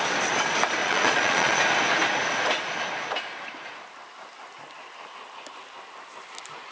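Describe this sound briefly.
A goods train of wagons hauled by a steam locomotive passes close by, its wheels clattering rapidly over the rail joints.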